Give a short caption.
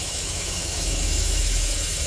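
Trapped air hissing steadily out of the opened air-bleed screw on a water filter housing as it is purged after filling, with a low rumble underneath. The air seems to be coming from the house pipework as well as from the housing.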